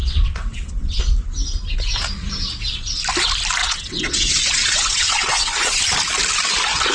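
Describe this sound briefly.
Small birds chirping repeatedly throughout.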